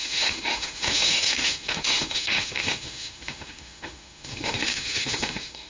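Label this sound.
paper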